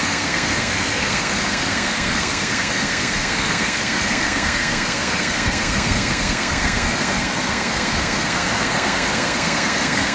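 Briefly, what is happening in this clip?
Older-style dryer blowers on a WashTec SoftCare Evo gantry car wash running at full power during the drying pass: a loud, steady rush of air with a high whine over it.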